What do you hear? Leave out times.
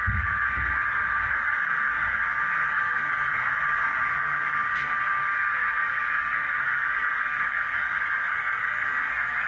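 Model CSX diesel locomotive's onboard sound system running its diesel engine sound through a small, tinny speaker.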